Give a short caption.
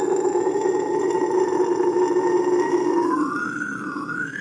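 A man's inhaled low scream, the vocal technique used in metal screaming, held in one long unbroken breath.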